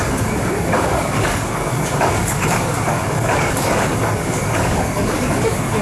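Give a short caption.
Regional passenger train running, heard from inside the carriage: a steady rumble with wheels clicking over the rail joints.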